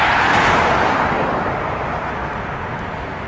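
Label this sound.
freight train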